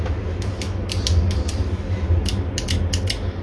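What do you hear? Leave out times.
Small metal and plastic parts handled by hand.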